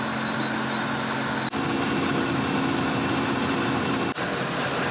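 Dual-motor onboard electric air compressor running steadily while filling a 38-inch tire through an air chuck, over the vehicle's idling engine. The sound breaks briefly and shifts slightly twice, about two and four seconds in.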